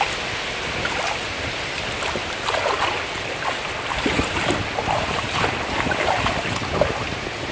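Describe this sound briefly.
Water splashing and trickling around a hand trailed over the side of a small wooden canoe as it glides along a canal, in small irregular splashes.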